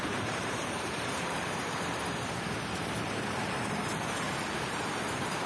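Wind on the microphone, a steady rushing noise, over a background of city traffic.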